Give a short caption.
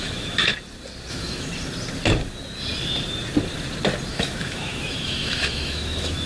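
Outdoor ambience with birds chirping, broken by clicks and knocks.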